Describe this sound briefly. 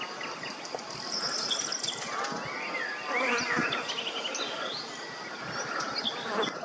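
Outdoor countryside ambience: small birds chirping and trilling, with insects buzzing and a faint steady high insect tone.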